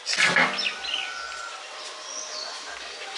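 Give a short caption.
Spoon scraping and clinking against a metal kadai as cooked greens with fish head are scooped into a bowl.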